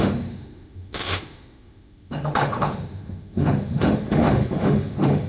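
A screwdriver undoing the screws of a microwave's sheet-metal outer cover: small scrapes and clicks of metal on metal. There is a short hissing scrape about a second in, a pause, then a busy run of scraping and clicking from a little past two seconds on.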